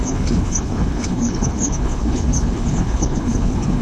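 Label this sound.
nestling bird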